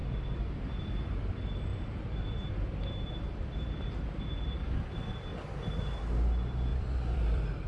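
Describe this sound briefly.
Busy city-street traffic: a steady low rumble of passing cars and buses.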